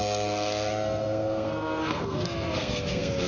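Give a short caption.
Giant-scale radio-controlled warbird model plane's engine and propeller running up to full throttle.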